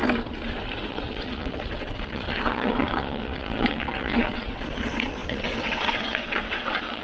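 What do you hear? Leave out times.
Mountain bike rolling down a dirt track: steady tyre noise and bike rattle mixed with wind rushing over the camera microphone.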